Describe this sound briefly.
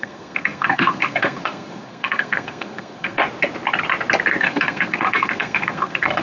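Computer keyboard typing.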